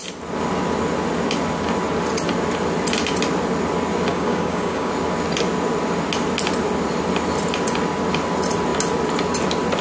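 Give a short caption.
Scissors snipping through a toy's plush fur.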